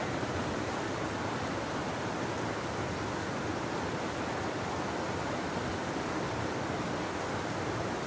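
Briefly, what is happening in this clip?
Shallow river rapids rushing over boulders: a loud, steady roar of white water.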